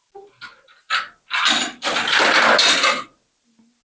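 A token put into a book vending machine's coin mechanism and the mechanism worked by hand: a few faint clicks, then two short mechanical rattles, the second and louder about a second long.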